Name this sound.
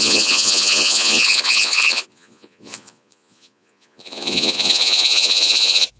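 hand saw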